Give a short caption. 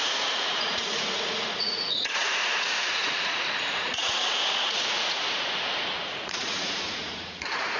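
Basque pelota rally played with wooden paletas. Sharp cracks come from the ball being struck by the paddles and from it hitting the front wall, each echoing in the large indoor court.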